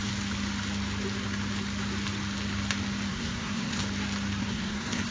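Steady sizzling hiss from pans cooking on a gas hob, a pot of rice with ghee in the bottom and a pan of curry beside it, over a steady low hum, with a few faint clicks.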